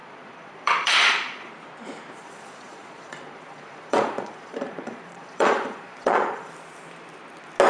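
A spatula knocking against a stainless steel mixing bowl as a crumbly mixture is stirred. There are five or six sharp knocks at irregular intervals, each with a short ringing tail.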